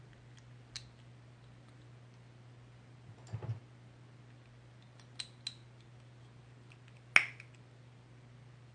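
Small hard-plastic Playmobil figure parts clicking and tapping as they are handled and snapped together: a few scattered clicks, a short cluster near the middle, two quick clicks and then the loudest, sharpest click about three-quarters through. A faint steady low hum runs underneath.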